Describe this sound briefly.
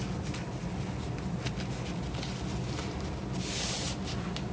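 An iron pressing a fabric lining piece flat along a sewn-on zipper.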